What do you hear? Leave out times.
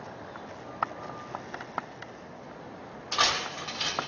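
Metal hardware on a lattice antenna mast being handled: scattered light clinks and clicks.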